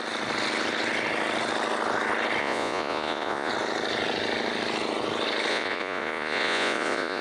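Scania V8 diesel of a rebuilt Steiger Cougar tractor, a 450 hp truck engine from a Scania 143, running as a steady drone under load while pulling a nine-furrow reversible plough. The sound fades in over the first second.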